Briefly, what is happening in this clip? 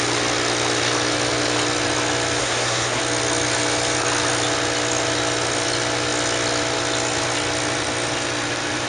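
Aquarium air stones bubbling steadily, a constant fizz over a steady machine hum.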